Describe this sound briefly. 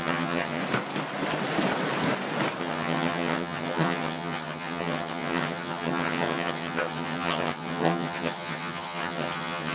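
Heavy hailstorm with rain: a dense, steady hiss of falling rain and hail, with many sharp clicks and knocks of hailstones striking the ground and nearby surfaces throughout.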